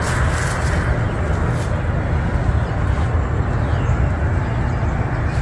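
Steady outdoor background noise with a low rumble, and a few faint high ticks.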